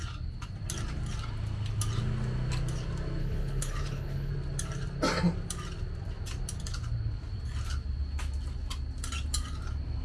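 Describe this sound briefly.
A spoon scraping and clicking against a large stone mortar as thick peanut sauce is scooped out into a plastic bag.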